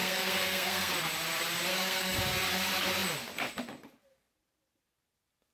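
Quadcopter's electric motors and propellers running steadily in a tethered hover, then cut; the rotors spin down with a falling whine and a sharp knock as the craft sets down, about three and a half seconds in.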